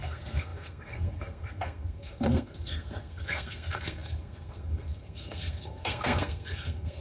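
Dogs giving two short yelps about three and a half seconds apart, the first the louder, with smaller scuffling sounds between, over a steady low hum.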